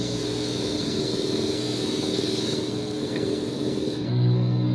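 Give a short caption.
A Mark VII AquaJet XT touchless car wash working over the car, heard from inside the cabin.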